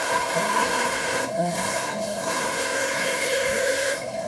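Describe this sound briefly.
A turning tool cutting into spinning wood on a wood lathe: a loud hissing scrape with a steady high-pitched whine.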